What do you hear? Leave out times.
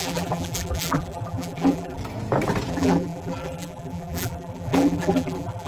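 Bowling pinsetter running through its cycle: a steady motor hum under repeated clanks and knocks of the machinery and pins.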